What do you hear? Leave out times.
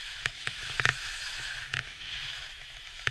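Edges sliding and scraping on hard-packed snow during a run down a ski slope, heard through an action camera, with a low wind rumble and scattered sharp knocks as the camera is jolted.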